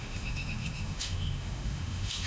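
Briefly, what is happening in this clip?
A few short scratching strokes and light clicks of a pencil and steel rule marking lines on an MDF board, over a low steady background rumble.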